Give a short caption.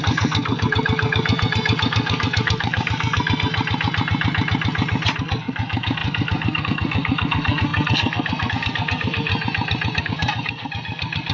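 Single-cylinder Kubota diesel engine of a two-wheel hand tractor running steadily under load while pulling a plough through dry, weedy soil, with a fast, even firing beat.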